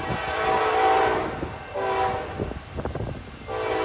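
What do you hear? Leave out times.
Approaching CN freight locomotive's air horn sounding three long blasts, each a chord of several notes.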